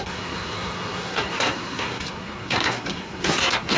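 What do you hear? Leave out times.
Camp gear being handled.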